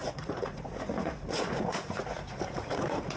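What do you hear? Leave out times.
Toy packaging being unwrapped by hand.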